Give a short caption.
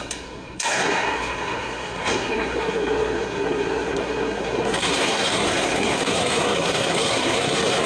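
Vertical milling machine's carbide-insert face mill taking a light cut across a medium-carbon steel block.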